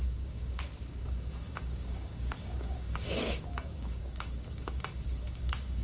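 A hand screwdriver driving a wood screw into a pine board, with light irregular clicks as the handle is turned and regripped, over a low steady hum. About halfway through there is one short breathy hiss, the loudest sound here.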